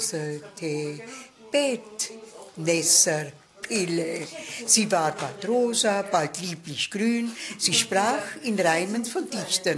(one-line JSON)
{"title": "graz i. - rosi mild spricht joachim ringelnatz", "date": "2009-11-26 23:05:00", "description": "rosi mild spricht joachim ringelnatz", "latitude": "47.07", "longitude": "15.44", "altitude": "361", "timezone": "Europe/Vienna"}